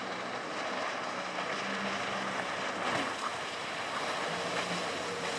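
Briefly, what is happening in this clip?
Speedboat running fast through the water.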